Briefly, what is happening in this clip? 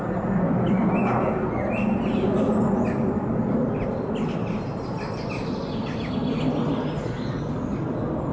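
Birds chirping in short scattered notes over a steady low rumble of background noise.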